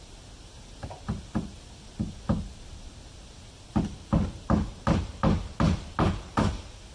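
Hammer blows on wood, as in driving a nail: a few light taps, then about eight harder strikes in quick, even succession, roughly three a second.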